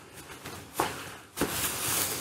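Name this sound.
hay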